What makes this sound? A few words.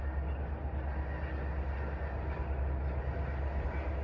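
diesel locomotive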